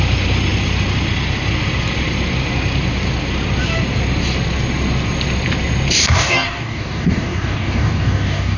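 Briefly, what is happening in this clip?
Burning car popping over a steady low rumble.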